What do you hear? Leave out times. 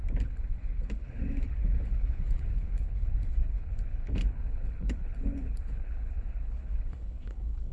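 Car cabin noise while driving slowly on a wet street: a steady low engine and road rumble with irregular clicks and rattles.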